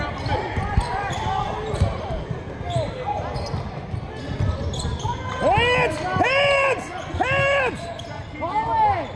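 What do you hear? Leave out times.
Basketball game in a large gym: a ball dribbling on the hardwood court and voices calling out, echoing in the hall.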